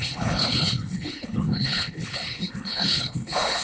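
Footsteps of someone walking on a hard tiled floor, about two steps a second, each step a short scuffing sound over a low background rumble.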